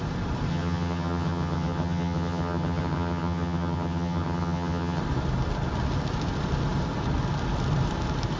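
Steady low rumble of a vehicle with rain, heard from inside the car. Scattered sharp ticks of drops striking the car begin near the end.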